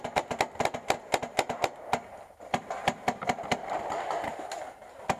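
Paintball markers firing in rapid strings of sharp shots, several a second, with two short pauses, about two and a half and five seconds in.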